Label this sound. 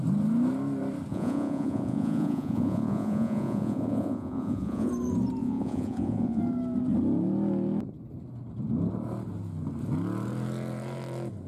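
race car engine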